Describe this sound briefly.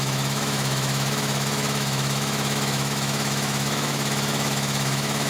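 Suzuki GS1000 air-cooled inline-four motorcycle engine running on freshly rebuilt carburetors that are still being tuned.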